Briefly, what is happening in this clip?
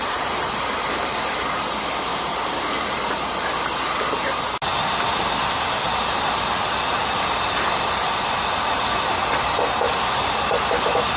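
Steady hiss of steam from a 1916 Ransomes, Sims & Jefferies traction engine under steam.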